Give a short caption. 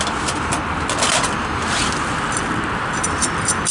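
Metal camping gear being handled: scattered sharp clinks and clatters, several with a brief metallic ring.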